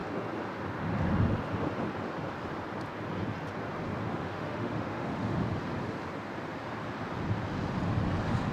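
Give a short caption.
Distant roar of a Boeing 737's jet engines as the airliner climbs away after takeoff, with wind buffeting the microphone.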